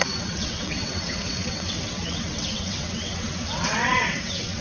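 Steady outdoor background noise with one short long-tailed macaque call about four seconds in, a cry that rises and then falls in pitch.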